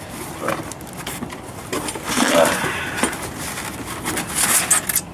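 Cardboard box flaps and a polystyrene foam packing block being handled and scraped as a shipping box is opened. The sound comes as irregular rustling and scraping with a few clicks, loudest about two seconds in and again near the end.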